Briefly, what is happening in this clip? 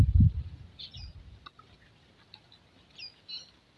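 Small birds chirping in short, high calls scattered throughout.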